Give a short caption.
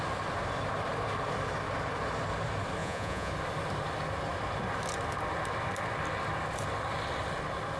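Street traffic: cars passing with a steady hum of engines and tyres that swells and fades slowly.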